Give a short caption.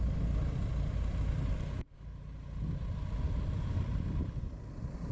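Diesel engines of a John Deere tractor and a telehandler running steadily as the tractor's hydraulics tip a silage trailer, its body rising to unload grass silage.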